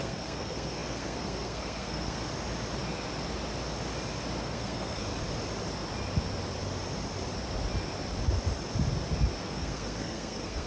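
A steady, high-pitched chorus of insects chirring without a break, with a few faint low thumps near the end.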